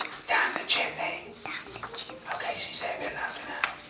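Soft whispered speech.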